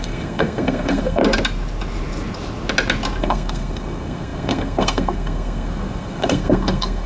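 Small plastic LEGO round 1x1 tiles being pressed onto the studs of a LEGO baseplate, each landing with a sharp click. The clicks come in small clusters about every one to two seconds.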